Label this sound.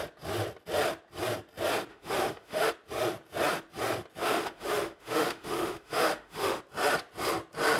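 hand saw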